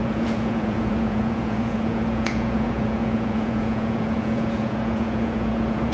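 Steady machine hum with a low, even tone, and three faint ticks spread through it.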